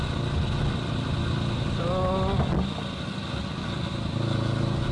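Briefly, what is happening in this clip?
Kawasaki Versys 650's parallel-twin engine running steadily at low road speed.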